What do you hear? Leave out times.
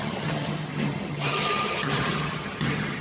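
A basketball being dribbled and bouncing on a hardwood gym floor, with short sneaker squeaks now and then.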